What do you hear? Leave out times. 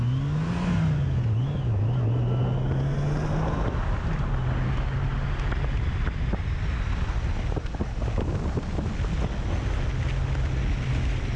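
Yamaha FJR1300's inline-four engine running on the move under heavy wind noise.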